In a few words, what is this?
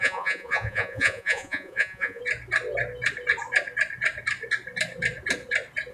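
ticking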